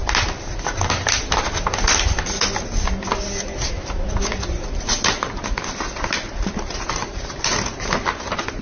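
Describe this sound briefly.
A sheet of A4 colour paper being folded and creased by hand: irregular rustles and small crackles of the paper.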